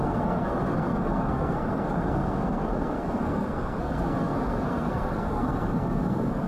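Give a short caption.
Steady wind rush on the microphone and road noise from riding a bicycle along a city street, with car traffic around.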